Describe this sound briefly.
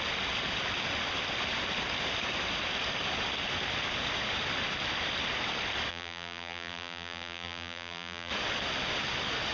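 Hot-spring water pouring vigorously into a rock-lined open-air bath.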